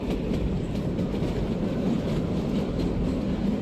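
Kalka–Shimla narrow-gauge toy train running, heard on board: a loud, steady rumble with the wheels clattering over the rails.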